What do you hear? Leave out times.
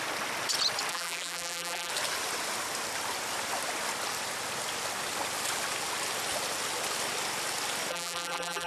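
Shallow floodwater rushing steadily over stones.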